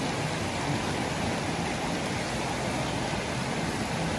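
Shallow creek flowing steadily over rocks and small cascades.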